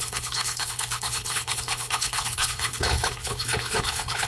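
Plastic spoon quickly stirring thick, wet herbal-powder paste in a paper cup: faint, rapid scraping strokes against the cup, with a slightly louder knock about three seconds in.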